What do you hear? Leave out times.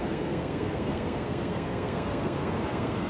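Ocean surf: a steady rush of waves breaking and washing in, swelling and easing.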